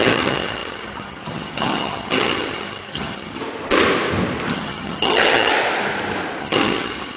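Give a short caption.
Squash rally.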